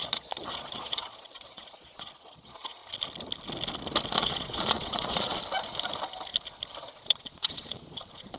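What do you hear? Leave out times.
Mountain bike ridden fast over a rough dirt forest singletrack, heard from a camera on the bike or rider: the bike rattles and clatters in many sharp clicks over the bumps under a rough noise of tyres and rushing air.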